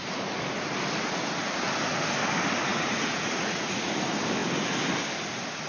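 Sea surf on a sandy beach: small waves breaking and washing up the sand on a calm sea, as a steady rush that swells for a few seconds and then eases.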